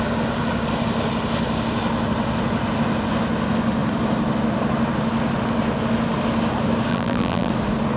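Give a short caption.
The excursion ship MS Moby Dick passing on a lake.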